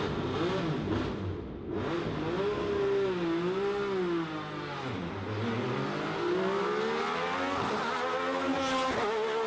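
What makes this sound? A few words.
race car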